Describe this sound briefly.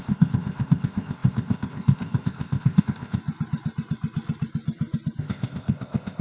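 Engine of a wooden longboat running steadily under way, a fast, even putter with no change in speed.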